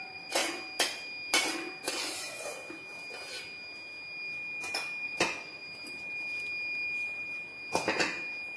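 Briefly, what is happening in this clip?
Fish curry bubbling in a metal kadhai on a gas stove, with scattered pops and clicks, over a steady high-pitched tone.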